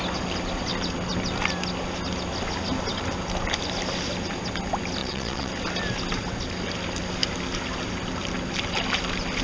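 Water lapping and splashing against the bow of a Precision 18 sailboat under way: a steady wash with many small, irregular splashes.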